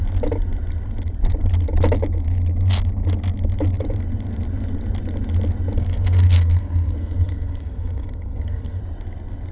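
Riding noise from an e-bike on a park path picked up by the bike-mounted camera: a steady low rumble with knocks and rattles over bumps, easing off over the last few seconds.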